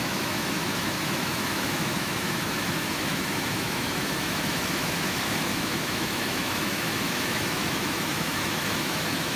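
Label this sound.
car wash blower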